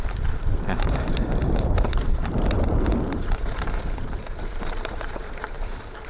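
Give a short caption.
Wind buffeting the microphone and bicycle tyres crunching over a loose gravel road while riding, with scattered rattles and clicks from the gravel and the bike.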